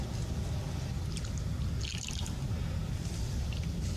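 Fresh cream poured from a jug into a bowl of egg yolks: a faint, soft liquid pour with a few light ticks around the middle.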